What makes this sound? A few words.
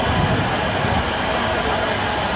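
steam locomotive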